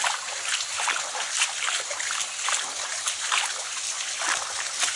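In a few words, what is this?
footsteps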